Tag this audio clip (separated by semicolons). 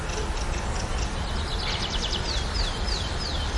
ambience; atmo; atmosphere; calm; day; field-recording; Finland; forest; insects; June; lakeside; no-Wind; quiet; summer; summer-cabin; warm